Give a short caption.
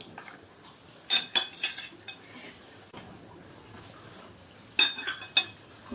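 Metal spoons clinking against ceramic bowls: a dozen or so sharp, irregular clinks.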